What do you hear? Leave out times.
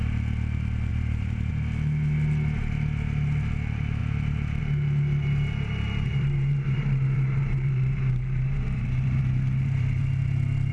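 Motorcycle engine running steadily at road speed, picked up by a handlebar-mounted camera.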